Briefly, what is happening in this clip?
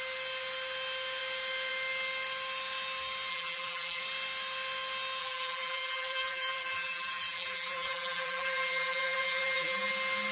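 Rotary-tool spindle of a homemade Cyclone CNC mill running at high speed: a steady high whine with many overtones.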